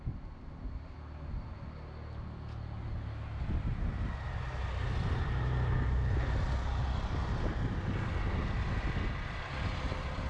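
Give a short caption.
Rumble of a vehicle on the move.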